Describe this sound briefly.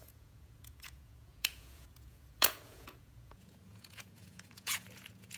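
A series of short scratchy strokes and clicks from handling a pen and stationery on a desk, about eight in all.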